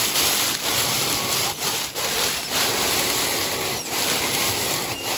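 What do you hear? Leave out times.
RC scale crawler driving through dry fallen leaves: the leaves crackle and rustle under its tyres, with a faint electric motor whine.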